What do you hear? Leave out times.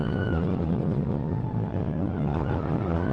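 A roller coaster train running along its track: a loud, steady rumble of the ride mixed with wind buffeting the camera microphone.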